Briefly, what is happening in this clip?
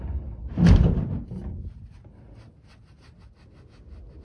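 Household handling sounds in a small room.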